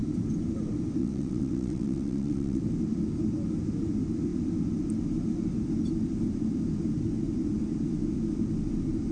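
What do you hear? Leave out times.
Cabin noise of a Boeing 777-200LR on its takeoff roll: the GE90 engines run at high thrust under a steady low rumble from the runway.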